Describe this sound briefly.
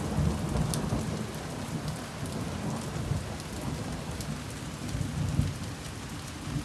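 Heavy rain falling steadily.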